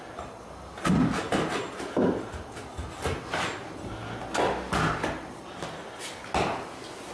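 Sharp knocks at irregular intervals, some in quick pairs, as a carpet stair tool is jammed down to tuck Berber carpet between the tack strip and the edge of the wood floor.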